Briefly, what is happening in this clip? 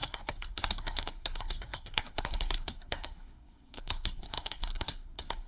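Fingers typing quickly on a backlit computer keyboard.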